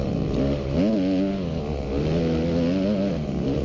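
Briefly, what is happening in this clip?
Honda CRF250 four-stroke single-cylinder dirt bike engine, revving up and down again and again as the throttle is opened and closed while riding.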